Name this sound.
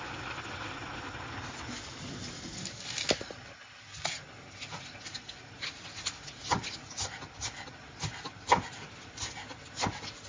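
knife chopping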